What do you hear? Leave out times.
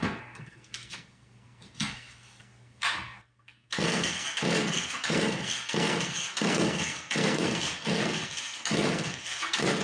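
Old McCulloch two-stroke chainsaw being pull-started on a splash of fresh fuel with the choke closed.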